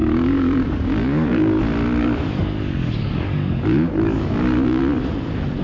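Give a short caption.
Dirt bike engine revving up and down repeatedly as the rider races the motocross track, rising in pitch on each acceleration and dropping on each shift or throttle-off, heard close from the rider's helmet with a rush of wind noise underneath.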